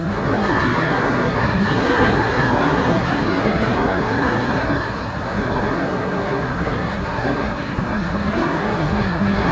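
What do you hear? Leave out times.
Onboard audio from a radio-controlled model airplane in flight: a steady rush of wind over the airframe and microphone, with a faint whine that rises and falls.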